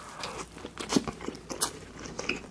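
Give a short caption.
A person chewing a mouthful of a Burger King Guinness Whopper with thick-cut bacon: a steady run of irregular crunching clicks from the chewing.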